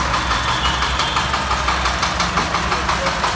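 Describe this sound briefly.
An engine idling steadily: a low hum with a fast, even pulse.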